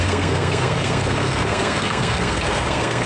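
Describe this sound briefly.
Steady heavy rain, with runoff pouring in streams from a roof edge and splashing down onto the person standing under it and the wet pavement.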